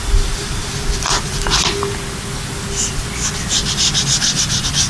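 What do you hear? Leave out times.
Graphite pencil scratching faintly on paper while shading.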